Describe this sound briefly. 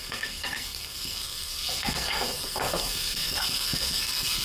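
Chopped onions and tomatoes sizzling in hot oil in a frying pan.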